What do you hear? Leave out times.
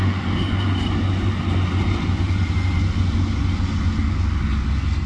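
Diesel multiple-unit passenger train passing close by: a steady low engine drone with rolling wheel and rail noise.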